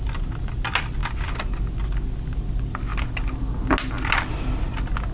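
Light plastic clicks and taps as DVD discs are handled and pressed down onto the hubs of a plastic multi-disc case, with one sharper snap about two-thirds of the way in.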